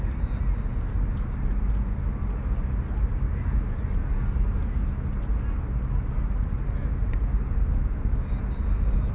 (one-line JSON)
{"title": "the Bund, Shanghai - environmental sounds", "date": "2013-12-02 12:03:00", "description": "sound of the Boat traveling through, Many tourists, In the back of the clock tower chimes, Binaural recordings, Zoom H6+ Soundman OKM II", "latitude": "31.24", "longitude": "121.49", "timezone": "Asia/Shanghai"}